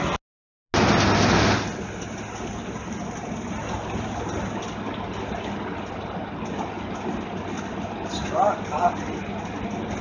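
Steady road and engine drone inside the cab of a Class A motorhome at highway speed, with a low hum underneath. The sound drops out twice, briefly near the start and again near the end, and is louder for about a second after the first dropout.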